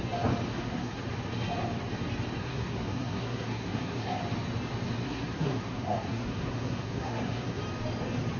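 Water refill vending machine filling a large plastic bottle: a steady rush of water with a low pump hum.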